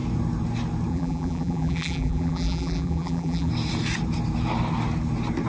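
A picture book's paper page being turned and smoothed by hand: a few soft, faint rustles and taps over a steady low hum.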